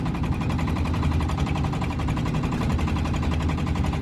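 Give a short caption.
A boat's engine running steadily under way, loud and unbroken, with a pulsing low end. Heard from inside the boat's wooden hull.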